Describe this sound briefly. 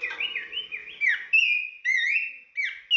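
A caged pelanduk semak (Horsfield's babbler) singing hard, a fast string of short, loud whistled notes that slide up and down, with brief pauses.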